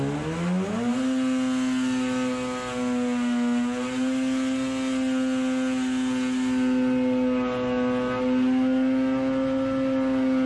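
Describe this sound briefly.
Polaris Axys 800 snowmobile's two-stroke twin, on stock pipe and silencer, pulling on a dyno.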